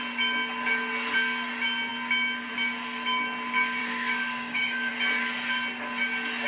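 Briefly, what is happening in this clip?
Steam locomotive pulling away, hissing loudly from its open cylinder cocks, with a rhythmic pulsing of exhaust chuffs. A steady hum and high whine sit underneath.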